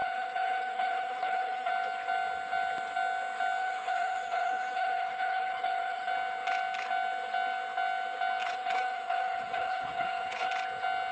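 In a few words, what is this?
crossing bell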